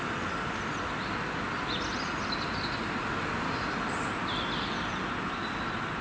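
Steady low background rumble, with small birds chirping a few times in the middle.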